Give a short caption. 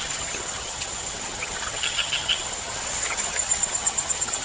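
Waterside outdoor ambience.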